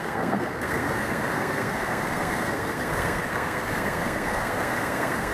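Whitewater rapids rushing steadily and loudly around a kayak, heard close up from the boat as it runs a steep, rocky river.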